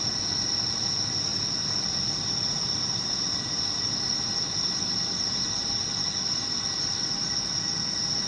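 Crickets chirring in a steady, unbroken high-pitched chorus.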